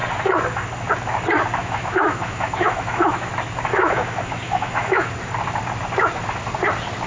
草湳, 桃米里 Puli Township - Ecological pool
Frogs chirping, Birds called
Zoom H2n MS+ XY
Nantou County, Taiwan, 3 May 2016, ~17:00